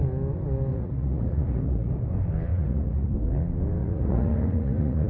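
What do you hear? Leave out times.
Beta 300 RR two-stroke enduro bike engine revving hard under racing load, its pitch rising and falling several times with the throttle, over a heavy low rumble.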